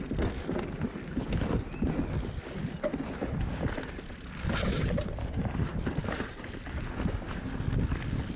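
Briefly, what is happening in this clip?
Mountain bike riding over a rocky woodland trail: tyres rolling over rock and leaf litter, with constant rattling and knocks from the bike as it hits stones, and wind on the microphone.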